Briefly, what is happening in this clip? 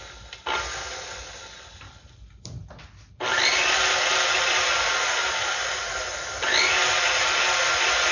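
A 20-year-old KitchenAid stand mixer's motor and gears running, under repair for a speed control fault.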